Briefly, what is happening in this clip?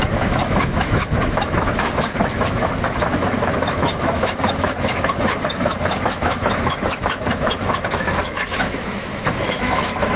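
Komatsu PC490LC crawler excavator's diesel engine running steadily while the machine travels on its steel tracks, with a rapid run of clicks and clanks from the track links.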